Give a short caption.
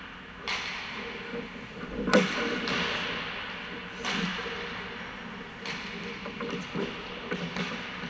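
Ice hockey pucks being passed and shot.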